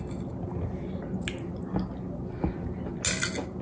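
Metal fork clinking and scraping against a ceramic plate while picking up food, with soft chewing. There are a few light clinks and one louder clink about three seconds in.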